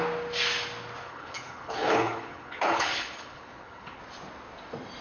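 Welded steel tubular frame of a plasterboard dolly cart ringing after being set down on its castors, followed by a few knocks and scrapes as the steel parts are handled.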